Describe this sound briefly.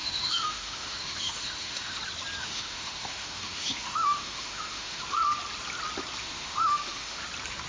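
A small stream trickling.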